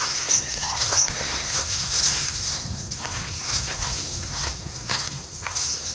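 Bull Terrier puppies, six weeks old, scuffling and pawing through dry pine needles and at tree bark, with soft scattered rustles and clicks and a few faint brief whimpers about a second in.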